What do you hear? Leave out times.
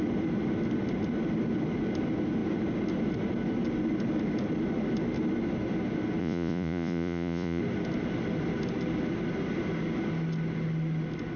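Steady cabin noise of a Boeing 737-800 holding for takeoff: the CFM56 engines at idle with a constant hum and air rush, and several steady whining tones.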